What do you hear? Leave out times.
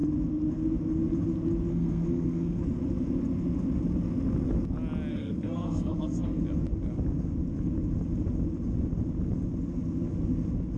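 Wind buffeting the microphone of a camera on a moving bicycle, a loud, steady rumble.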